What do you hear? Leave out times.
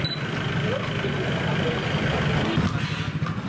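Busy street noise: traffic running and people talking in the background.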